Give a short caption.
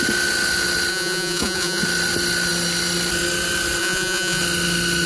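Cordless drill running steadily with a constant whine, spinning a drill-driven pump that is pumping thick gear oil into a car's gearbox.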